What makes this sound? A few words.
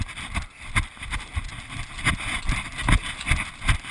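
footsteps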